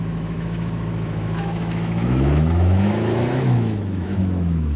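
Toyota Hilux SW4 engine pulling through a muddy rut and passing close by, steady at first, then revving higher about two seconds in and falling in pitch as it goes past. Tyres churn and spray mud while it passes.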